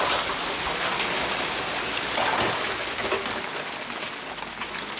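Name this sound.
diesel engine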